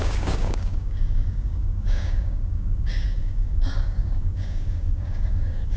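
A young woman's ragged, gasping breaths, about five sharp breaths roughly a second apart, over a steady low rumble. A loud rushing noise dies away in the first second.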